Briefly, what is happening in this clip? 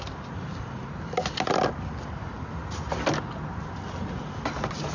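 Hard plastic knocks and clatter as a plastic oil jug is picked up and a plastic funnel is set in the engine's oil filler.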